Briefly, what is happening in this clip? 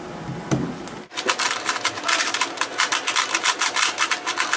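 FII 3x3 speed cube, lubricated with shock oil, turned rapidly: quick runs of clicking plastic layer turns.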